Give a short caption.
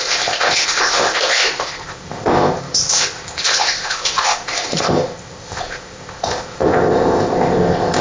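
Irregular clinks, knocks and scrapes of kitchen utensils and containers being handled.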